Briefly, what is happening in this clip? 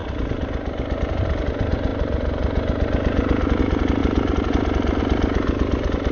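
Off-road motorcycle engine idling with a steady beat.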